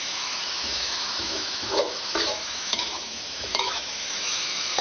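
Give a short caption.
Raw chicken wings and chili-herb paste sizzling in hot oil in a metal wok.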